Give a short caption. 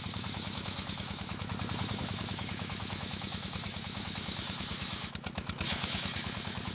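Engine-driven portable circular sawmill running with a steady rapid beat.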